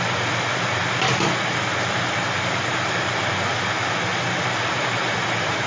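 Pot of water boiling hard on a stove burner with armadillo meat in it: a steady rushing hiss, with two short clinks about half a second in.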